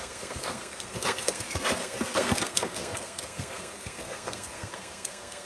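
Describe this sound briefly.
Hoofbeats of a ridden horse moving over sand arena footing.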